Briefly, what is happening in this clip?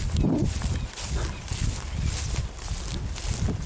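Uneven low rumble of wind on the microphone, with scattered rustles and knocks from a handheld camera.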